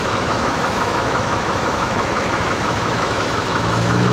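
Rusi Adventure X 150's 150cc liquid-cooled scooter engine idling with the bike at a standstill. A low engine hum grows louder near the end.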